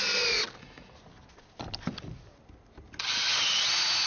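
Cordless drill/driver sinking a wood screw into a pine 2x4: the motor whine drops in pitch as the screw seats and stops under a second in. After a pause with a couple of light knocks, it spins up again about three seconds in on the next screw.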